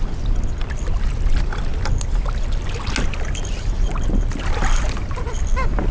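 Wind rumbling on the microphone and choppy water lapping against a kayak. There is one sharp click about three seconds in and a short run of light ticks near the end.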